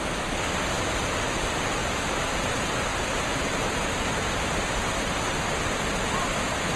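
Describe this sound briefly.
Rushing water of a forest creek and waterfall: a steady, even noise without a break.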